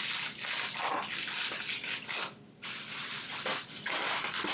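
Plastic takeout bag crinkling and rustling in irregular bursts as hands rummage through it.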